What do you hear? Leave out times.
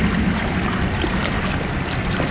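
Sea water washing over a beach of rounded pebbles: a steady wash with many small scattered clicks.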